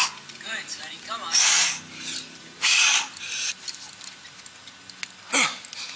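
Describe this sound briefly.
A rock climber's sharp, forceful exhalations from the strain of hard crack moves.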